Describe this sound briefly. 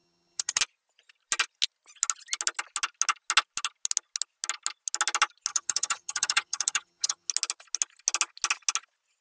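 A steel blade with a wooden handle scrapes and picks crumbled wood-fibre core out of a broken table corner in short, separate strokes.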